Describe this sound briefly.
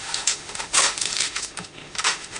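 Hard plastic blister pack of new RAM sticks being pried open by hand.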